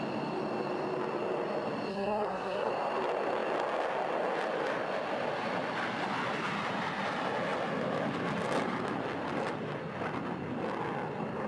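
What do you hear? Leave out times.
Military jet engines running at high power during runway takeoffs: a loud, steady rush of engine noise.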